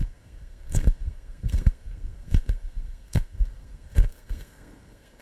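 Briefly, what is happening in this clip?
Honeycomb beeswax sheet being handled, folded and creased by hand on a cloth: faint, scattered crackles and sharp snaps of the wax.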